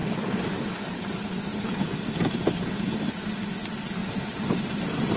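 Car driving slowly through floodwater, heard from inside the cabin: a steady low engine drone with a few faint knocks.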